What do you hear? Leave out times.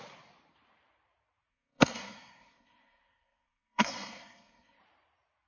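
Springfield XD-M compact 9mm pistol fired at a slow, steady pace.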